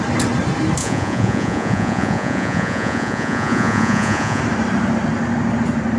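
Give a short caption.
Passenger train passing close on the adjacent track.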